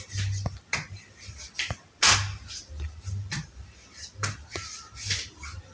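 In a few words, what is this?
clicks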